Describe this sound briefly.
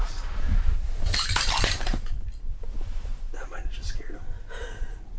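Muffled sound from a camera held in the water of an ice-fishing hole: heavy low rumble of water moving against the housing.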